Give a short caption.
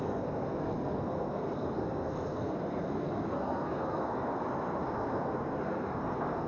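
Small electric radio-control airplane in flight: a steady rush of propeller and airflow noise with a faint high motor whine.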